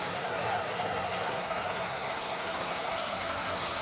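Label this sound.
motorcycle engine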